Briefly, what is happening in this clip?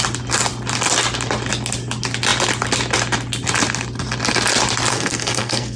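Slime being kneaded, poked and stretched by hand, giving irregular sticky crackles and crinkly clicks, with a few louder clusters. A steady low hum runs underneath.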